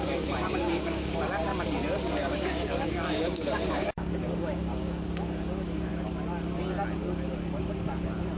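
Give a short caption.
An engine running steadily with a constant low hum, under indistinct talk from several people.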